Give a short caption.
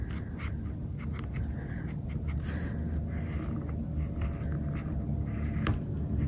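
Embossing tool tracing lines on metal tape: faint, scratchy drawing strokes.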